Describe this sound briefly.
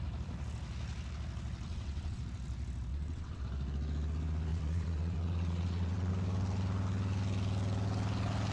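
Piston engine of a World War II-era propeller warplane taxiing, a steady low drone.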